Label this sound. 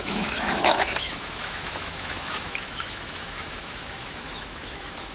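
animal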